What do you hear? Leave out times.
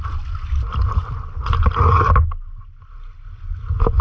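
Wind buffeting the microphone and water rushing and splashing along the hull of a Hobie sailing kayak under sail, a steady noisy rumble.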